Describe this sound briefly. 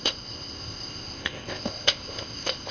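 A dozen or so sharp, irregular clicks from a small metal oil can being squeezed, putting tool oil into a pneumatic framing nailer's air inlet. A faint steady high-pitched whine runs underneath.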